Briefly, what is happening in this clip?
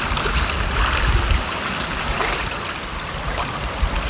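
Fast river water rushing steadily over riffles.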